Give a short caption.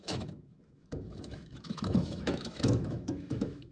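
Hand-work on furnace wiring: irregular rustling, scraping and clicking of pliers and wires being handled.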